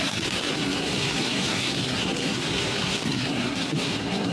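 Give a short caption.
Heavy rain hitting a car's roof and windscreen, heard from inside the cabin: a dense, steady hiss with a sharper tap now and then. The low hum of the moving car runs underneath.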